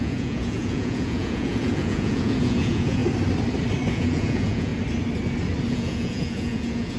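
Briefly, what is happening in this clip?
Union Pacific double-stack intermodal container cars rolling past: a loud, steady rumble of steel wheels on the rails with a constant low hum, and a couple of brief higher-pitched patches of wheel noise early on.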